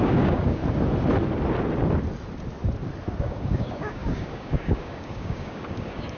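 Wind buffeting the microphone, loud for the first two seconds and then easing, with a few dull thumps near the middle and toward the end.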